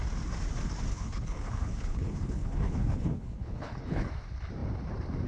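Wind rushing over the camera microphone of a skier moving downhill, a steady low rumble mixed with the hiss of skis sliding on packed snow.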